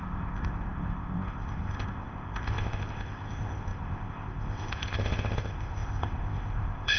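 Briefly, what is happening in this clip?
Scattered sharp clicks and taps over a low steady rumble.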